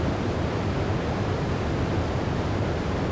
Sound effects > Natural elements and explosions
Albi Damn from the lavoire - MKE600 vs NT5
Subject : Albi's dam taken from the no longer functional washhouse at the north of river. Date YMD : 2025 June 28 Location : Albi 81000 Tarn Occitanie France. Hardware : Tascam FR-AV2 MKE600 on left channel, Rode NT5 on right channel. Weather : Sunny and very hot (38°c during the day) 40% humidity, little to no wind.
2025, 81000, Albi, dam, France, FR-AV2, hypercadrioid, june, MKE600, noise, NT5, Occitanie, Outdoor, Rode, Sennheiser, shotgun-mic, Tarn, Tascam, water, white-noise